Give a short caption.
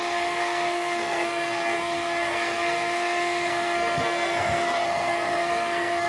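Electric heat gun running steadily: a constant motor-and-fan hum with rushing air.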